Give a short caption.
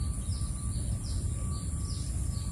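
Rural outdoor ambience.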